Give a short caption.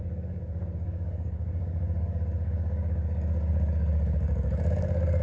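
Polaris RZR Pro XP's turbocharged twin-cylinder engine cold-started with its homemade exhaust cutout open.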